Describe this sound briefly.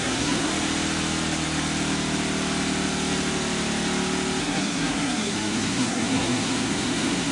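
Square-body Chevrolet pickup's engine held at high revs as the truck bogs down in deep mud.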